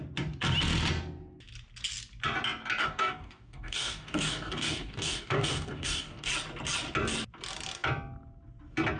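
A cordless driver spins a bolt in a couple of short runs near the start. Then a hand socket ratchet clicks in quick, even strokes, about three a second, on a small single-cylinder engine.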